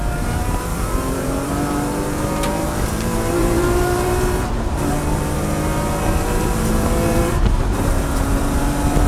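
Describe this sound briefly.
Race car engine heard from inside the cockpit, accelerating hard with the revs climbing through the gears.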